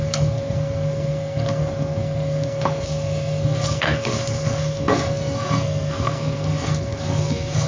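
Perforated steel spatula stirring grated coconut, dry fruits and raisins roasting in ghee in a pan: steady scraping with several sharper knocks against the pan in the first two-thirds, over a light sizzle and a steady hum.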